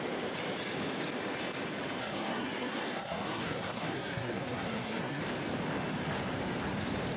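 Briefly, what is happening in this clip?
Soviet-built electric multiple-unit trains (an ER9PK and an ED9MK) moving out over station pointwork, wheels clattering over rail joints and switches.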